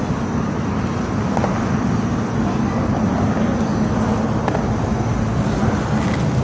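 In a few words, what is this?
traffic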